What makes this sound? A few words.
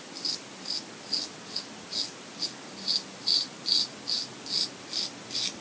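safety razor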